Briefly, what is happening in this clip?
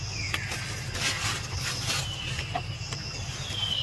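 Outdoor ambience.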